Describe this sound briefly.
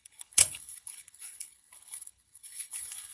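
A handful of sharp, scattered clicks with soft rustling between them as gloved hands work plastic wiring-harness connectors loose at a Toyota FJ's steering column, over a steady faint hiss.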